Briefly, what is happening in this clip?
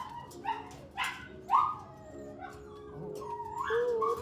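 Puppies whining and yipping: many short, high cries that rise and fall in pitch, some drawn out into whines. Sharp clicks of claws on the metal kennel edge run among them.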